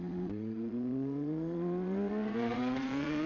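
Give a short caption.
Yamaha YZF-R6's inline-four engine with an SC-Project aftermarket exhaust, heard from the rider's seat under way.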